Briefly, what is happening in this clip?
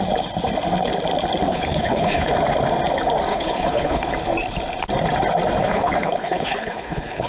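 Muffled underwater bubbling and gurgling from scuba divers' exhaled regulator bubbles, picked up by a camera in its underwater housing.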